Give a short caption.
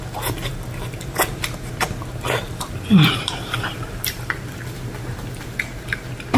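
Close-up chewing and mouth sounds of someone eating noodles and rice cakes in black bean sauce: scattered wet clicks and smacks.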